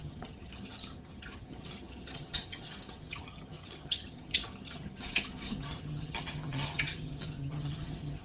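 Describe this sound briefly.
Close-up eating sounds: chewing and biting, with irregular small clicks, crackles and mouth smacks.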